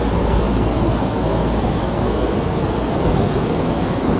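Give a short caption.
Steady rushing of flowing creek water.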